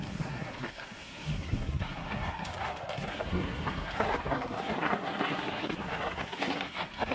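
Wind buffeting a helmet-mounted camera, mixed with tyre roar and the rattle and knocks of a mountain bike on a fast descent over rough dirt. The noise gets louder about one and a half seconds in.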